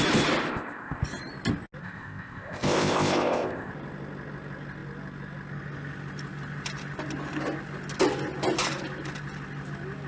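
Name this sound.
machine gun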